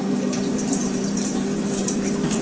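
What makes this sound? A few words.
water tap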